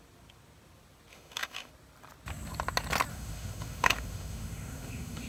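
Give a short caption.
Apple snail shells clicking and knocking against each other as hands pick through a pile of snails, in a few sharp clicks.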